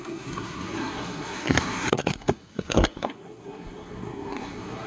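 Wind and water noise on the microphone, broken about two seconds in by a quick run of knocks and bumps against the kayak-mounted camera as it is handled and moved, the loudest knock near three seconds in.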